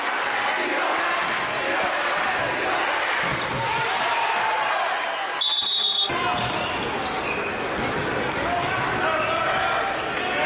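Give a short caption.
Basketball being dribbled on a hardwood gym floor over the steady chatter of many voices in a large, echoing gym.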